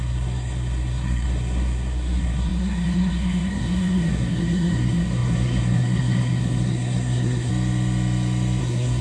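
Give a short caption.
Diamond-cut wheel lathe spinning an alloy wheel while its cutting tool skims the wheel face: a loud, steady machine hum with a deep low tone and fainter higher whines.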